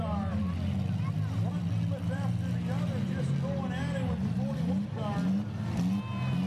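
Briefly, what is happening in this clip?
Several demolition-derby compact cars' engines running and revving hard together, their pitches rising and falling unevenly as the cars push and ram one another.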